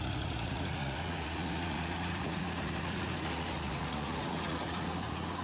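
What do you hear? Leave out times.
John Deere 5042D tractor's three-cylinder diesel engine running steadily while it pulls and drives a mini round baler through straw stubble.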